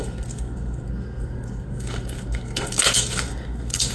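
Hands kneading and stretching a clear-based slime, with soft squishing and two sharp bubble pops, about two and a half seconds in and again a second later.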